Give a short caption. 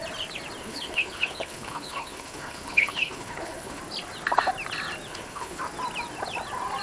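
Chickens feeding on scattered grain: chicks peeping in short high chirps while adult hens and a rooster cluck, with three stretches of fast, rapidly repeated clucking.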